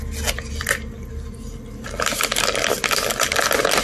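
Thin clear plastic water pouch crinkling in the hands as it is handled and opened: a few faint crackles at first, then a dense run of crackling from about halfway in.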